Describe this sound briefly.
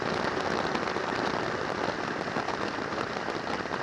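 Wind rushing over the handlebar-mounted camera's microphone while riding a trike, with the trike's engine running underneath.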